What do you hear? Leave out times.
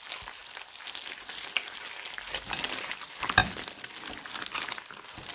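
Crunchy slime mixed with plastic bag pieces and beads being kneaded and squeezed by hand: a continuous crinkling and crackling with sharp crunchy snaps.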